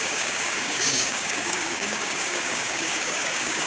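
Muddy floodwater flowing fast in a steady, even rush, with a brief louder surge about a second in.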